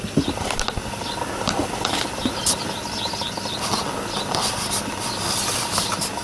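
A few sharp clicks and light scuffling. The loudest click comes about half a second in, with two more in the following second and a half, then softer scattered ticks and rustling.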